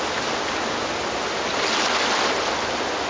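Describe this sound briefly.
Small waves lapping at a lagoon shore.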